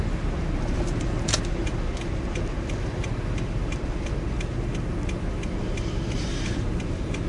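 Car driving, heard from inside the cabin: a steady low road and engine rumble, with a light regular ticking at about three ticks a second and one sharper click about a second in.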